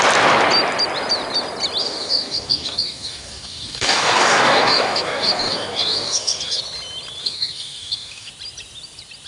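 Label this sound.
shotgun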